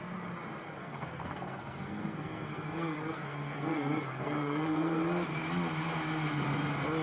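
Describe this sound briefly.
Rally car engines revving hard, the pitch climbing and dropping again and again through gear changes as the cars drive past.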